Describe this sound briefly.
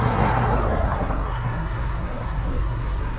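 A vehicle engine running steadily, with four sharp knocks scattered through.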